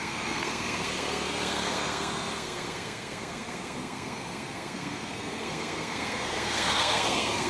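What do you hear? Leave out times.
Road traffic going by.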